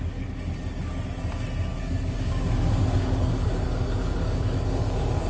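Boat's 5.7-litre Chevy V8 inboard idling steadily out of gear, with a small electric ballast pump running alongside it. The sound grows a little louder, with a steady hum added, about halfway through.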